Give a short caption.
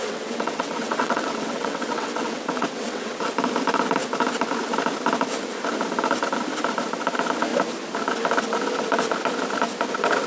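Extra-fine steel nib of a Pilot Penmanship fountain pen scratching faintly across Rhodia dot-pad paper as a line of script is written, in runs of strokes with brief pauses between words.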